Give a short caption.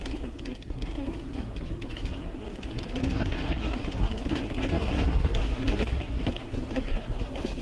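Mountain bike riding down a dirt trail: tyres rolling and rattling over rough ground, with a steady buzz underneath and heavy wind rumble on the microphone.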